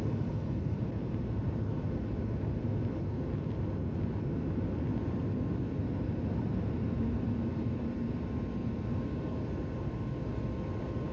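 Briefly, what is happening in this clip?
Steady cabin noise of a Boeing 737 MAX 8 climbing out, heard from a seat over the wing: rushing air and the drone of its CFM LEAP-1B turbofan over a deep rumble.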